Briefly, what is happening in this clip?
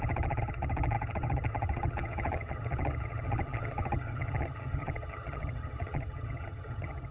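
After-rumble of a large underwater explosive charge set off in full ship shock trials.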